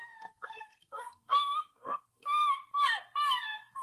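German Shorthaired Pointer puppy whining: a run of about eight short, high whimpers, several of them falling in pitch at the end.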